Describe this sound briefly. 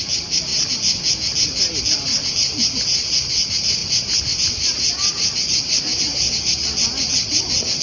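Cicadas chorusing: a steady, high buzz that pulses rapidly without a break.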